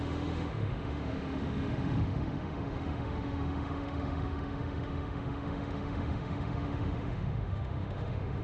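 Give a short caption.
Motor scooter underway, its engine running under a steady rush of wind and road noise.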